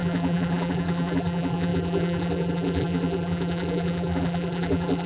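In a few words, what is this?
washing machine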